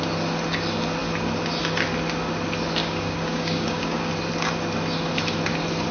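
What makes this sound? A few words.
rice paper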